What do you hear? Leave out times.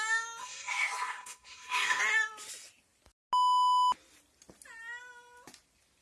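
A cat meowing over and over, about six drawn-out meows.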